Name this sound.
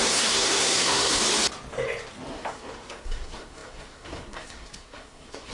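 water tap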